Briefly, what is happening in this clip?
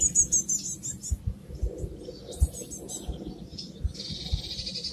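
Birds chirping and singing in short repeated phrases, over an irregular low rumble with occasional knocks.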